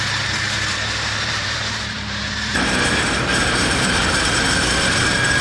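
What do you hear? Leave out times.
Tractor engine running as it pulls a mower through standing grass.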